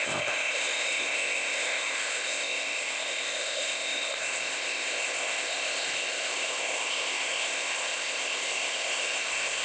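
Electric hand mixer running steadily, its twin beaters whipping cream in a glass bowl to stiffen it; the whir steps up louder about nine and a half seconds in.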